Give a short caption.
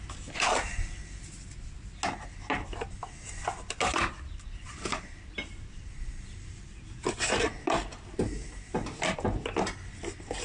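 Irregular clicks, taps and rubbing from mower parts and wiring being handled and fitted back together.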